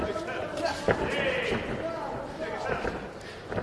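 Men's voices talking throughout, as in televised fight commentary, with one sharp thud about a second in.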